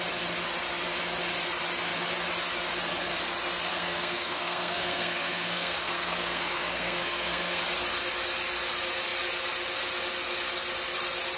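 Rock&Rocker 1500 W electric pressure washer running with the 25-degree nozzle, blasting a steady high-pressure water jet onto concrete: a loud, even hiss of spray over a steady pump-motor hum.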